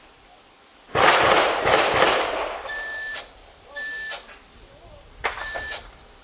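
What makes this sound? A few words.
gunfire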